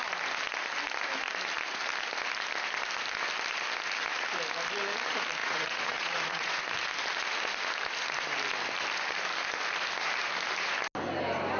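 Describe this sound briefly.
Audience applauding.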